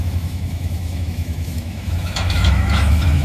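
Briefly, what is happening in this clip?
Light metallic rattling and clicking over a steady low engine hum.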